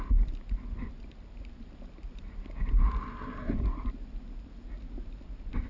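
Muffled underwater sound inside a GoPro waterproof housing: irregular low thumps and water rushing as the pole-mounted camera is moved through the water, with a hiss for about a second around the middle.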